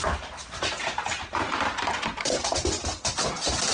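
A dog moving about close by, its paws and claws making a run of quick irregular taps and scuffles.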